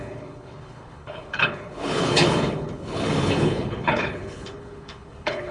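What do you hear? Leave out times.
Massey No. 12 hay baler's plunger and connecting arm being cycled by hand, the plunger sliding along its greased runners. It makes metal scraping and rubbing sounds that swell and fade several times, with a few short clanks and brief squeals.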